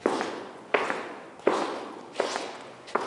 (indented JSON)
{
  "title": "Domplatz, Salzburg, Österreich - empty dome",
  "date": "2020-04-23 13:05:00",
  "description": "walk into the empty dome salzburg to ligth a candle",
  "latitude": "47.80",
  "longitude": "13.05",
  "altitude": "433",
  "timezone": "Europe/Vienna"
}